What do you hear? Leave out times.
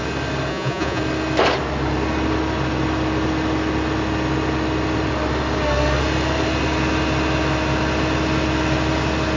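Geoprobe 8040DT track-mounted drill rig's engine and hydraulics running steadily.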